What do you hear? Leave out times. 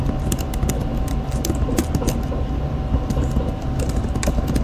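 Typing on a computer keyboard: a run of irregular key clicks throughout.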